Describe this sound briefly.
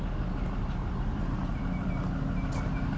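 A motor vehicle's engine idling as a steady low rumble.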